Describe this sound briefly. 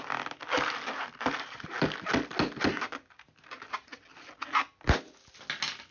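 Hands squeezing and rubbing a filled rubber balloon: a busy run of crackles, clicks and rubber squeaks.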